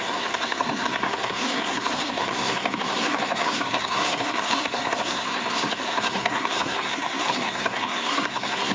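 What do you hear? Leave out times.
Electric drain-cleaning machine running its cable into a kitchen sink drain line clogged with grease.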